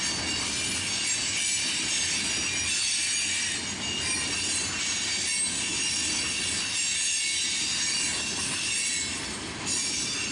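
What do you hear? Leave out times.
Freight train tank cars rolling past: a steady rumble of steel wheels on the rails, with a high-pitched wheel squeal running over it.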